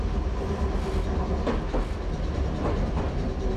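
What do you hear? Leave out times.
Hankai Tramway Mo 161-class tram's nose-suspended (tsurikake) traction motors whining and rising slightly in pitch as it picks up speed.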